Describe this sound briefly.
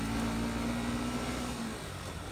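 Motorcycle engine running under way.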